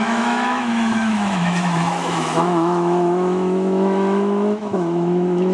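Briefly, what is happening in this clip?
Renault Clio rally car's engine held at high revs as the car takes the stage corners.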